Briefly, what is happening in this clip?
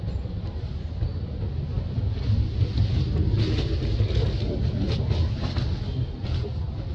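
Steady low outdoor rumble.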